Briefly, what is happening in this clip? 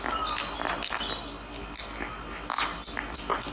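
Tabby kitten eating slices of turkey breast from a plate: close-up chewing, a run of irregular small clicks.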